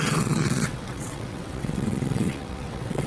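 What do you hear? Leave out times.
A Chihuahua mix growling in play as it bites and wrestles a gloved hand. The growl is a low rumble that comes in several short spells.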